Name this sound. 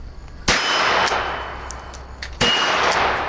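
revolver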